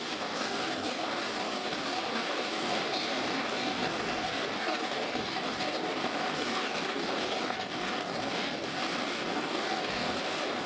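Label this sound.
wind noise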